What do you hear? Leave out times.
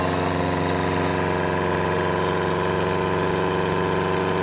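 An engine running steadily at an even pitch.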